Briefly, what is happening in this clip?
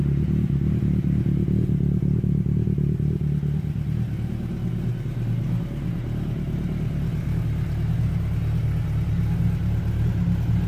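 Suzuki 600cc inline-four motorcycle engine idling steadily.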